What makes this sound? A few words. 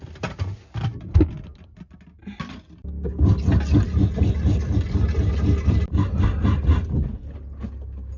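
faucet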